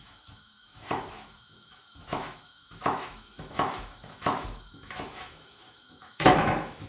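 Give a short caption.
Kitchen knife chopping a raw potato into small cubes on a wooden cutting board.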